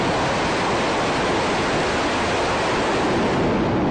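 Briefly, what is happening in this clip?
Fighter jet engines on an aircraft carrier deck.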